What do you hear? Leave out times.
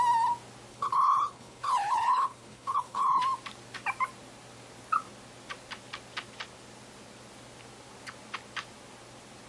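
Papillon dog squeaking.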